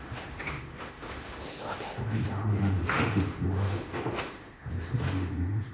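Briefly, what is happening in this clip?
Low, indistinct talking.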